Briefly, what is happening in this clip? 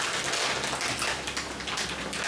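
Plastic wrapping around a replacement laptop keyboard crinkling and rustling in irregular crackles as it is pulled open by hand.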